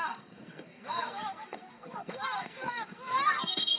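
Spectators and players shouting during a football play, then a referee's whistle blows one steady high note near the end, signalling the play dead.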